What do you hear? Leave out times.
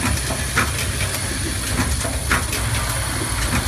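Automatic mist-sprayer and lotion-pump head assembly machine running: a continuous hiss and low hum with a thin high whine, broken by frequent sharp clicks and clacks from its mechanism.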